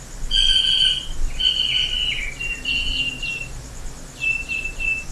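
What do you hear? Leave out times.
A bird calling in the background: a string of clear repeated notes.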